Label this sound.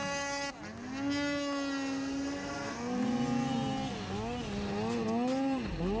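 snowmobile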